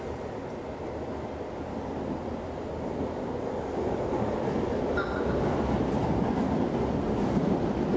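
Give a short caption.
Interior running noise of an SMRT C651 metro train under way.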